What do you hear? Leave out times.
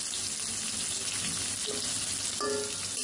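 Sliced onions sizzling in hot oil in a karahi, a steady frying hiss.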